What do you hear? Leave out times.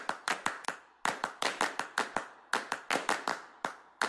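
Rhythmic clapping soundtrack.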